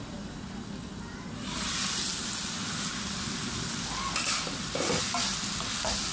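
Minced chicken with onion and bell pepper sizzling in a frying pan, the hiss rising about two seconds in, while a wooden spatula stirs it with a few sharp scraping strokes near the end.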